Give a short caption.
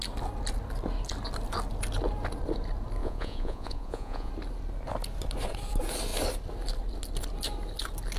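Close-miked eating of stir-fried shredded potato and fried squid with chili: wet chewing and biting with many small mouth clicks, and a few longer sucking sounds as strands are drawn into the mouth.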